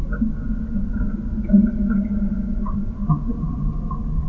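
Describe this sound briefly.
Dark, otherworldly ambient soundscape that sounds as if heard underwater: a deep, steady low rumble with thin held tones above it and short blips scattered through it.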